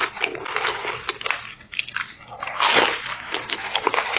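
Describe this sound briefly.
Close-miked biting and chewing of a Hot Cheetos-crusted king crab leg: crisp crunches of the coating mixed with wet chewing, coming irregularly, with a few louder crunches.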